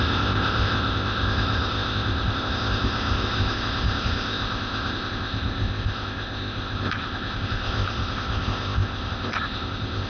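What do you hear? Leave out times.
ATV engine running steadily under way, a constant low drone with no change in pace.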